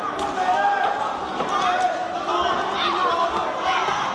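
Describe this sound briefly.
Futsal ball being kicked and bouncing on a hard indoor court, with the knocks echoing in a large hall. Children's and spectators' voices call out all the while.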